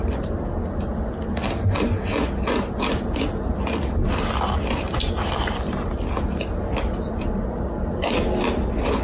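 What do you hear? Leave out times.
A person biting and chewing chunks of eating starch.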